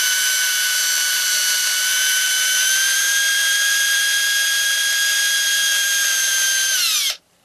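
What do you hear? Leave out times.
AEG cordless drill running steadily as it drills out the thin rivets holding a boat's circuit breaker together.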